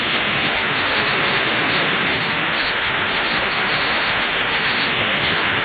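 A steady, even hiss of noise, without change.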